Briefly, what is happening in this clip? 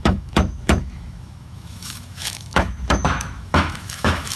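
Claw hammer striking nails into weathered wooden fence boards, in runs of several quick blows separated by short pauses. Some strikes leave a faint high ring from hammer on nail head.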